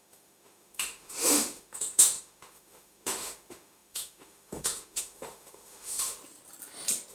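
Close eating sounds of chow mein noodles being chewed and slurped, starting about half a second in as a run of short wet smacks, with scattered sharp clicks and taps.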